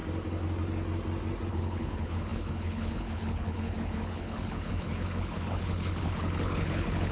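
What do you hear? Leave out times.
1990 Kawasaki ZX-7's inline-four engine starting from cold.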